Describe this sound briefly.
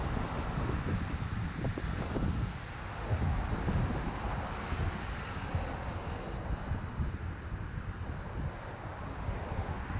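Wind buffeting the camera microphone, over steady road traffic from cars passing close by.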